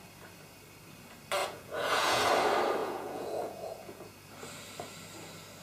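A person blowing up a rubber balloon: a brief sharp puff about one and a half seconds in, then a long breathy blow of air into the balloon that fades away over about two seconds.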